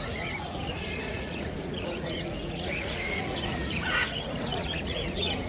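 Many caged pet birds chirping and squawking over the chatter of a crowd, with one louder squawk about three and a half seconds in.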